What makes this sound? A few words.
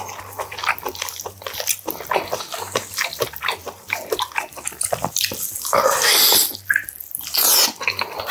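chewing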